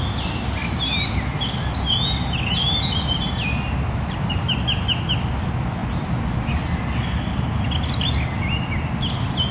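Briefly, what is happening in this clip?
Songbirds singing faintly in short chirps and trills, over a low steady background rumble.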